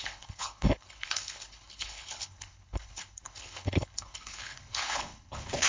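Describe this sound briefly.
Crunchy slime being stretched, folded and pressed by hand, giving irregular crackles, clicks and pops. A few are much sharper pops.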